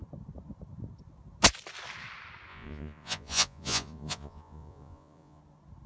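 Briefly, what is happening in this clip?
Suppressed rifle shots, each a sharp report with an echoing tail.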